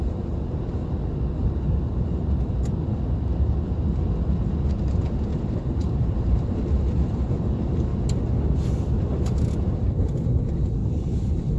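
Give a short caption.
Inside a moving car on a snow-covered street: a steady low rumble of engine and tyres, with a few faint light ticks.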